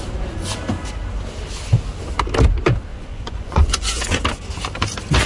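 A car's glove box being opened and searched for papers: a handful of short clicks and knocks from the latch, lid and handling, spread a second or so apart.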